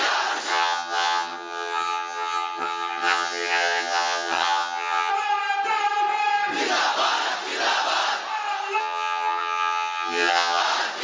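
A large crowd of young men chanting slogans in call and response. A held, sung call alternates with four loud shouted replies from the crowd, about every three to four seconds.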